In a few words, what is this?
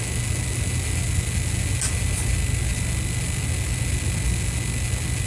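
eyeshadow palette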